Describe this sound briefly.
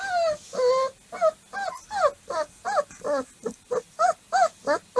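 Young Dogo Argentino puppy crying.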